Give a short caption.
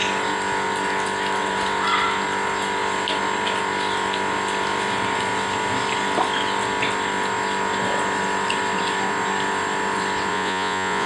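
A steady machine hum made of several fixed tones, with faint chewing and a few sharp clicks from two Abyssinian cats eating out of a steel bowl.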